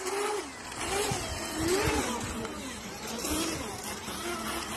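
Small electric trials-style dirt bike's motor whining, its pitch rising and falling several times as the throttle is opened and eased off, with a few low thumps from the tyres over the concrete.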